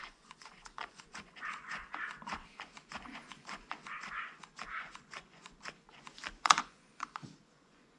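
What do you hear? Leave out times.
KTM 690 SM's hydraulic clutch lever being pumped by hand, giving many quick clicks and taps.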